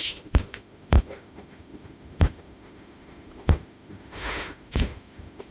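Kitten playing with a plastic comb: sharp clicks and taps of the comb, five or six of them about a second apart. There is a short scuffling rustle about four and a half seconds in.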